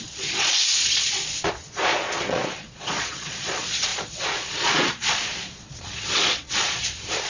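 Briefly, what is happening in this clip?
Water running in short irregular surges, with small clicks and knocks in between.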